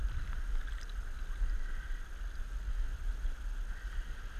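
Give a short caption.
Sea water lapping and sloshing around a head-mounted GoPro in its waterproof housing at the surface. It comes through as a steady, uneven deep rumble with small splashes and ticks.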